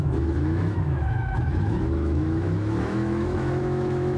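Small-block Chevy V8 of a square-body C10 drift truck revving hard while the rear tires skid and squeal in a drift. The engine pitch rises and falls, then holds high near the end.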